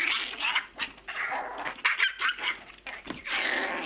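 Teacup chihuahua-terrier mix barking aggressively in a rapid run of harsh bursts as she guards her food bowl from a cat.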